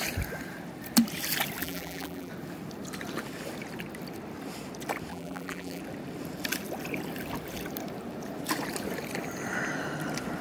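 Kayak on river water: water lapping and splashing around the hull, with scattered sharp clicks and knocks. The loudest knock comes about a second in.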